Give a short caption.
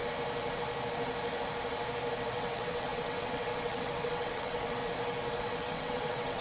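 Steady hiss from the recording's background noise, with a constant low hum and a few faint clicks scattered through.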